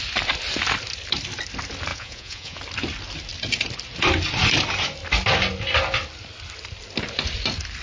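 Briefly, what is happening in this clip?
Knocks, scrapes and clatter of rooftop building work over a faint steady hiss of falling sleet.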